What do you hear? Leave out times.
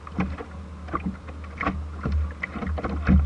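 Irregular knocks and thumps of people moving about and handling gear on a small boat's deck, carried into the deck-mounted camera, over a steady low rumble of the hull on the water.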